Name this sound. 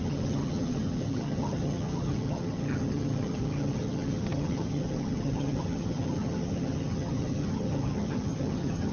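aquarium pump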